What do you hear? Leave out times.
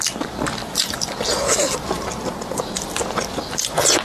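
Close-miked eating of small roasted eggs: biting and chewing with many short wet mouth clicks and smacks.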